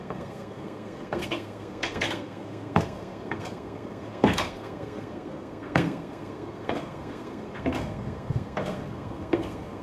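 Footsteps going down wooden stairs: knocks on the wooden treads about once a second, a few in quick pairs.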